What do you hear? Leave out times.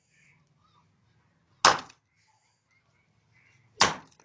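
Hatchet chopping into a rotten log.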